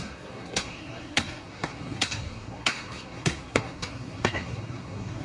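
Long butcher's knife chopping goat meat on a wooden log chopping block: about ten sharp knocks in a quick, irregular series.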